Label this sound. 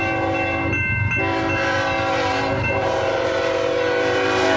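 freight train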